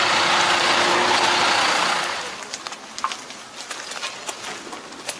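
An engine idling with a steady hum fades out over about two seconds. After it, light scattered clicks and taps are left.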